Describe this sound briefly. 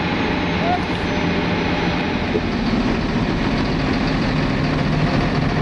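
Gradall XL4100 wheeled excavator's engine running steadily at idle.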